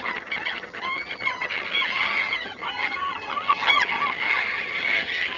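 Herring gull colony calling: many short, overlapping arched calls, with one louder call about three and a half seconds in.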